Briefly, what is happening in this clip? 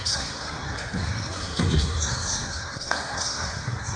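Basketball game in a gym: the ball bouncing on the court floor at irregular intervals, many short high-pitched sneaker squeaks, and background voices from players and spectators.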